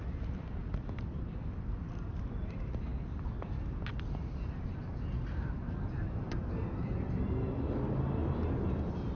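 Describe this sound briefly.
Outdoor city street noise: a steady low rumble of traffic and wind, with indistinct voices and scattered clicks.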